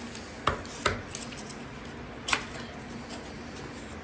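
A plastic takeout food container and utensils being handled: two quick clicks about a second in and another midway through, over a faint steady hum.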